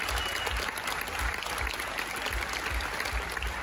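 Audience applauding, many hands clapping, with a low thud repeating about twice a second underneath.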